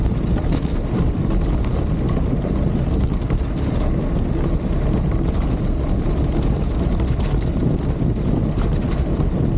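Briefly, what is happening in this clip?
Wind buffeting the camera microphone and tyres rumbling on a dirt road as a mountain bike coasts downhill.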